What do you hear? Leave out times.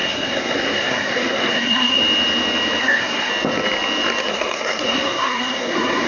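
Electric hand mixer running steadily, its beaters whisking muffin batter in a glass bowl.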